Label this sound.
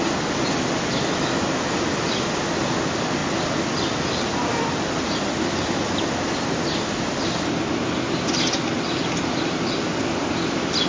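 birds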